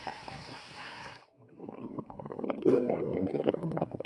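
Seaside air ambience with light clicks that cuts off sharply about one and a half seconds in, giving way to underwater sound: water churning and bubbling around the camera with dense crackling clicks.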